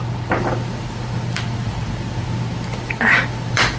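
Alcohol markers being handled while a colour is chosen: a few scattered clicks and light taps, with one sharp click, the loudest, near the end.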